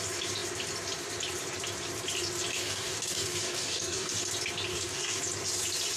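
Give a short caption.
Flour-coated fish pieces frying in hot oil in a stainless steel wok.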